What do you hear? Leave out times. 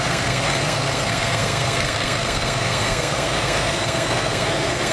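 Car engine idling steadily, heard close up in the open engine bay.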